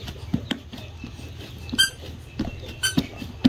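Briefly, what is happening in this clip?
Hands pressing and patting soft sticky-rice dough for bánh dày on a metal tray, giving soft taps and dull thumps.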